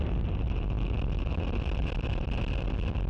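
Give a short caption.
Falcon 9 first-stage engines firing during ascent.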